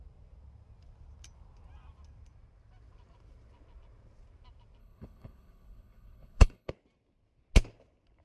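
Geese honking faintly overhead, then two loud shotgun shots about a second apart near the end: both barrels of a Browning B25 over-and-under shotgun fired at the flock. A fainter crack follows just after the first shot.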